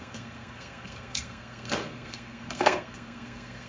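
A few short knocks and clatters of cookware being handled at a gas stove, the loudest a brief clatter about three seconds in, over a steady low hum.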